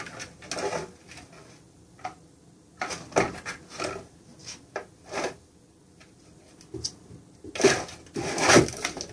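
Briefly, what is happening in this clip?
A cat pawing at a round plastic cat toy and shoving it across a hardwood floor: irregular bursts of scraping and plastic clatter.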